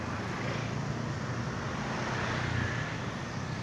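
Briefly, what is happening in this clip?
Road traffic of buses, cars and motorbikes with engines running.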